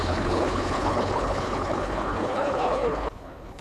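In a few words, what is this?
truck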